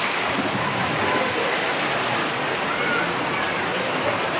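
Steady rushing and churning of water in a log flume ride's channel and splash pool, an even wash of noise with no rhythm.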